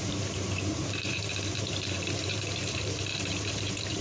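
Soaking water being poured off a bowl of soaked urad dal, trickling and splashing from about a second in, over a steady low hum.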